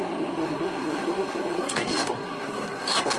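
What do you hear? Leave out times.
JR Kyushu 305 series electric train standing at a platform, its on-board equipment giving a steady hum with a faint high tone.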